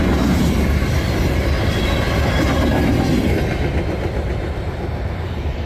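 Norfolk Southern mixed freight train passing at speed: the rushing rumble of steel wheels on the rails as the last hopper and gondola cars go by. The noise fades about halfway through as the end of the train clears the crossing and moves away.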